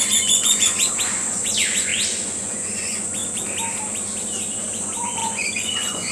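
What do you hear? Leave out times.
Rainforest ambience.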